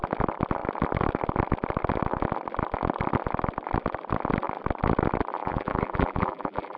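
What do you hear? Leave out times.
A JJRC Q76 RC climbing car driving over gravel and rough pavement, heard from a camera mounted on the car: constant crackling and rattling from the tyres and chassis on the stones, over a steady whine from its electric drive.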